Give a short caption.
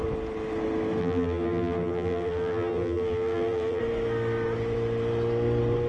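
Snowmobile engine running steadily while it tows a sit-skier uphill on a rope.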